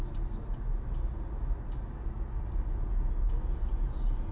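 A road vehicle driving: a steady, loud low rumble of engine and road noise, with faint light ticks or rattles scattered through it.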